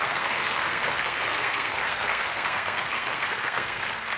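Audience applauding a guest who has just been introduced; steady clapping that tails off near the end.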